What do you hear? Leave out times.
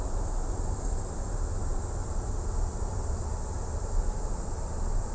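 Steady rushing hiss over a low rumble: the flight-deck air conditioning and equipment cooling fans of a powered, parked Boeing 777-200.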